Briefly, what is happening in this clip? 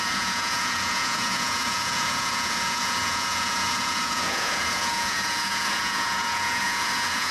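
An 18.5 kW Tesla-type disc sand pump (five discs, 20 mm gaps) and its electric motor running at a constant load while pumping sand slurry. The noise is loud and steady, with a steady high whine over it.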